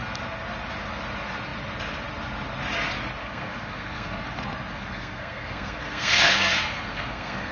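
Geared electric motor of a powder screw feeder running with a steady hum. A brief hiss comes about three seconds in, and a louder hiss lasting about half a second comes about six seconds in.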